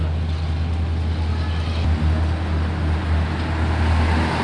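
Road traffic on a town street: a low steady rumble, with the hiss of a vehicle swelling as it passes near the end.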